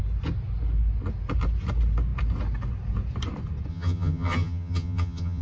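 Irregular light clicks and taps of small metal and plastic parts as a chainsaw carburetor is fitted by hand onto its mounting studs, with one sharper click about four and a half seconds in.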